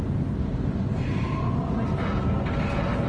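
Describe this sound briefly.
A Waratah Series 1 electric train running, heard from inside the passenger car: a steady low rumble of wheels and running gear.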